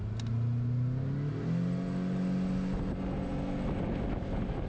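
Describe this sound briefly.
Bass boat's outboard motor throttling up.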